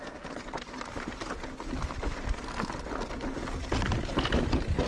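Mountain bike rolling over a rough, stony trail: tyres crunching on stones, with the frame and chain rattling in quick irregular clicks. A low rumble builds about two seconds in as the ride gets rougher or faster.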